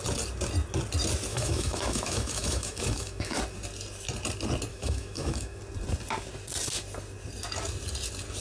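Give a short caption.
Wire whisk stirring flour into a thick batter in a glass bowl, its wires clicking and tapping against the glass in a quick, irregular rhythm.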